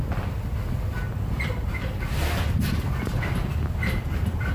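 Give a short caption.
A survey prism being screwed onto a prism pole by hand: a few light clicks and knocks with faint short squeaks, over a steady low room hum.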